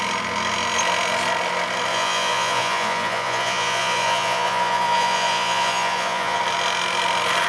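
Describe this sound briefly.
Drill press running steadily, its bit drilling small holes into a metal block, heard as a continuous hum and whine.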